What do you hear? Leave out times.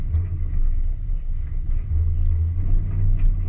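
Engine of an off-road vehicle driving through a mud bog, with a deep rumble that rises and falls. Frequent small clicks and rattles from flung mud and debris striking the vehicle.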